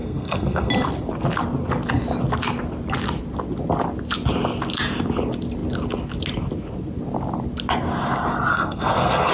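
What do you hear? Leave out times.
Close-up eating sounds: ramyun noodles being slurped up from a bowl with chopsticks and chewed.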